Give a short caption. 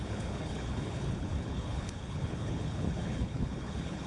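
Steady wind rumbling on the microphone with the wash of surf from a rocky shore.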